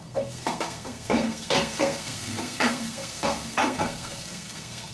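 Spatula stirring and scraping in a frying pan of onions, cinnamon, cloves and green chillies frying in oil: a string of sharp, irregular scrapes and taps over a soft sizzle.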